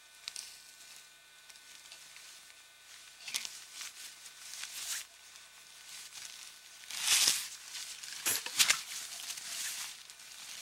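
Rustling and scraping of an overloaded backpack's fabric and straps, with crunching on snowy gravel, as a person strains under the load and tips forward onto hands and knees. A louder burst of rustling comes about seven seconds in, followed by a few sharp clicks.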